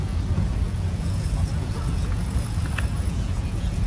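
Steady low outdoor rumble of city street ambience, with a faint click about two and a half seconds in.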